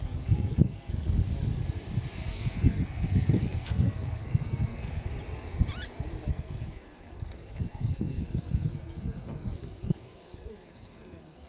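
Steady high-pitched insect drone, with gusty wind rumbling on the microphone for the first ten seconds and two sharp clicks about four and six seconds in.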